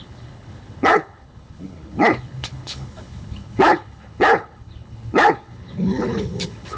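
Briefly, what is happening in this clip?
St. Bernard barking.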